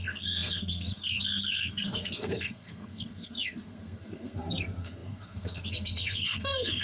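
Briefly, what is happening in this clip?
Birds chirping in quick, high calls throughout.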